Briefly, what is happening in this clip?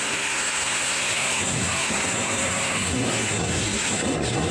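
Heavy downpour: a steady, loud hiss of rain.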